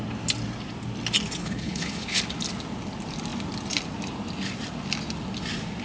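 A person chewing food close to the microphone, with scattered small wet clicks and crunches, over a faint steady low hum.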